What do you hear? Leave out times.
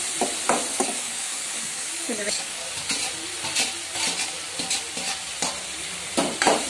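Shallots, garlic and tomatoes sizzling in hot oil in an aluminium kadai while a steel ladle stirs them.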